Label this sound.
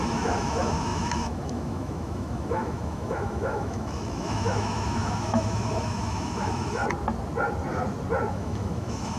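camera motor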